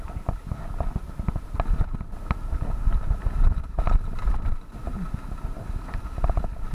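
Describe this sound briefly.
Mountain bike rattling and jolting down a rough trail of rock and dry leaves, picked up by a camera mounted on the handlebar, with wind rumbling on the microphone.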